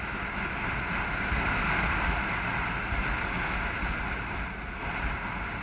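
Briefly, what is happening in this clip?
Wind rushing and buffeting over the microphone of a camera riding on a moving motorbike, a steady noise with a low rumble, mixed with road and engine noise.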